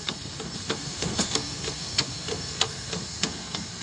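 Hand-operated hydraulic cab-tilt pump on a HOWO truck being worked with a lever bar: a quick, uneven run of clicks, about four or five a second, from the pump handle. The cab stays down while it is pumped, the sign of a leaking packing seal in the cab-tilt cylinder.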